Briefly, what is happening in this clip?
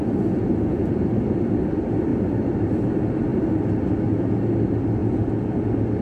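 Steady engine and tyre-on-road noise inside a pickup truck's cab while driving.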